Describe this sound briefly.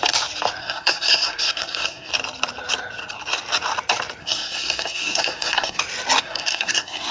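Scissors cutting brown paper in a run of snips, with the paper rustling and scraping on a wooden desk as it is handled.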